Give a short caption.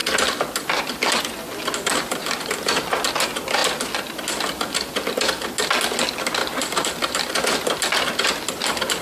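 A bicycle's chain and sprockets turning slowly, making a dense, fast, irregular clicking and rattling.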